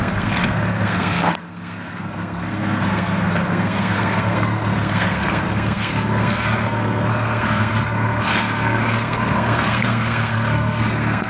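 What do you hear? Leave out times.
New Suzuki 2.5 hp single-cylinder four-stroke outboard running steadily under way while being broken in, with choppy water slapping and splashing against the hull now and then.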